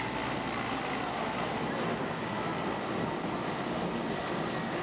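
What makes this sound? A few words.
gunfire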